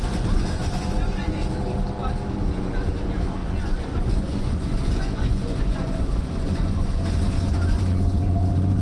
Sound effects > Vehicles
2007 New Flyer D40LFR Transit Bus #1 (MiWay 0729)
I recorded the engine and transmission sounds when riding the Mississauga Transit/MiWay buses. This is a recording of a 2007 New Flyer D40LFR transit bus, equipped with a Cummins ISL I6 diesel engine and Voith D864.5 4-speed automatic transmission. This bus was retired from service in 2025.
transit, flyer, voith, d40lf, engine, truck, mississauga, isl, miway